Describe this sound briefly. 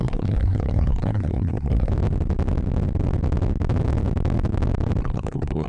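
Bell UH-1 Huey helicopter in flight, heard from inside the cockpit: loud, steady rotor and gas-turbine engine noise.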